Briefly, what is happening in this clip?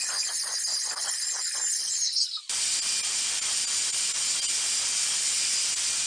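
Milwaukee corded angle grinder with a diamond blade running at full speed, grinding the edge of a circular hole in a tile.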